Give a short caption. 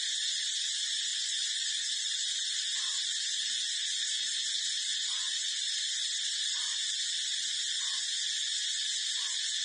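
A steady high-pitched tone that holds unchanged throughout.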